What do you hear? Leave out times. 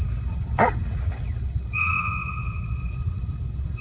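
Steady high-pitched buzz of an evening insect chorus in the woods.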